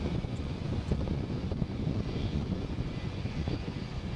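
Jet engines running out of sight, heard as a steady low rumble with a faint high whine.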